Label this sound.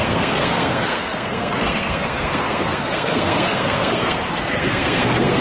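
waves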